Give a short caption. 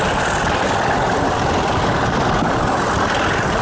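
BR Class 37 diesel locomotive 37216, with its English Electric V12 engine, hauling the train: a steady loud engine drone mixed with wheel-on-rail rumble and air rushing past the open carriage window.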